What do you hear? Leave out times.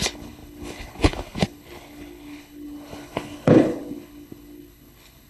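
Plastic slime jar and its screw cap being handled: scattered clicks and knocks.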